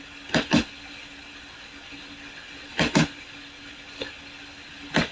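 Computer mouse button clicks over faint room hum: two quick clicks about a second in, another quick pair about three seconds in, then single clicks near the end.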